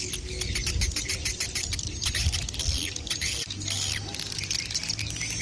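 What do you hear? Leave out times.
Swiftlet 'mother and chick' lure call, as played through tweeters at a swiftlet house: a continuous rapid run of high clicking ticks mixed with shrill twittering chirps.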